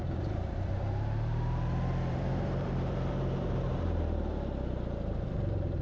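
Onan 4000 Emerald Plus RV generator engine running steadily just after starting, its pitch shifting slightly a couple of times. It keeps running because the oil pressure switch wire is held to ground, bypassing the switch. This points to a switch clogged with gummed-up oil as the reason it shuts off when the start button is released.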